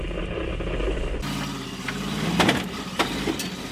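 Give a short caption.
Hummer H2's V8 engine revving up and down under load as it crawls up a steep forest trail, with a few sharp knocks mixed in.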